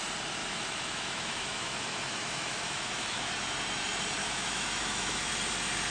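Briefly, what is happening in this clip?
Mercedes-Benz Unimog U 4023's four-cylinder diesel engine running as the truck crawls over rough gravel toward a ledge, growing steadily louder as it draws near.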